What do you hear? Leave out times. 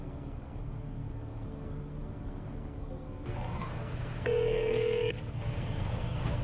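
Steady low hum inside a parked car.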